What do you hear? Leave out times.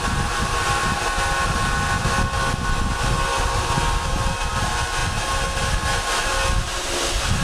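Yato YT-82185 portable band saw running steadily, its blade cutting through a rusty steel angle: an even machine sound with several held tones over grinding noise.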